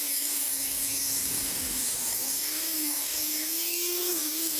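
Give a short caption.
Electric angle grinder running with an abrasive attachment, scouring rust and muck off an old metal trolley frame. The motor's pitch dips and rises over and over as the tool is pressed onto the metal and eased off, over a steady harsh hiss.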